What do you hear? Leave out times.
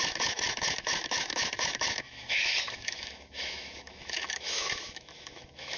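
Airsoft electric rifle (AEG) firing on full auto.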